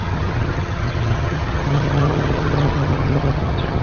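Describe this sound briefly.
Car driving on a city road: a steady low road rumble.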